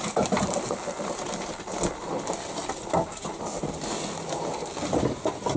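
A few sparse, light wooden knocks and taps, irregularly spaced, as pieces of wet split firewood are laid on a high shelf to dry.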